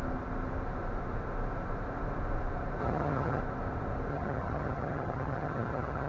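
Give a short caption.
Intercity coach running along a highway, heard from the driver's seat. A steady low engine drone and road rumble, with the engine note shifting a little as the speed changes.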